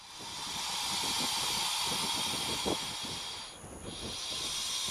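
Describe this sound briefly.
Anaconda breathing: two long hissing breaths.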